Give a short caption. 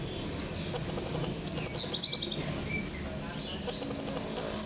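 Javan bushlark (branjangan) singing: bursts of quick, high chirps and trills, with short pauses between them, over a steady low rumble.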